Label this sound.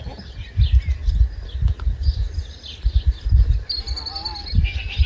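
goat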